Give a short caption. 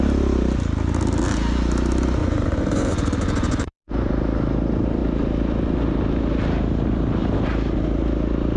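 Dirt bike engines running while being ridden off-road, the engine note rising and falling with the throttle.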